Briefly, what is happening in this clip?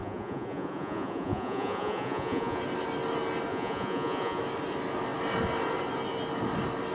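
CH-46 Sea Knight tandem-rotor helicopter running close by.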